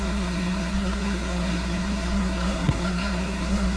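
Steady electrical mains hum with many overtones on the microphone and sound-system line, and one short sharp click about three seconds in.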